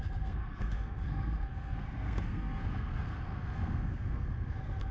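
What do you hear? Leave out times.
Wind rushing over a handlebar-mounted GoPro and tyre noise from a road bike riding on Specialized Roval Rapide CLX64 deep-section carbon wheels at about 30 km/h. It is a steady loud rumble with a thin steady hum above it.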